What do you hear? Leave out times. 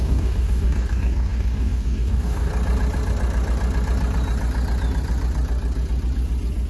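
Gehl 5635 SXT skid steer's turbo diesel engine idling steadily with an even low pulse, running well.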